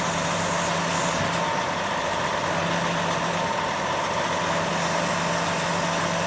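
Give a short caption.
Diesel engine of a large John Deere four-wheel-drive tractor running steadily under load as it pulls a drainage tile plow through hard, dry soil.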